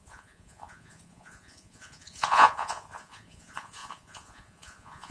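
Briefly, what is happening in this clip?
Small scattered clicks and crackles of 3D-printed plastic gears and wheels being turned and pushed together by hand.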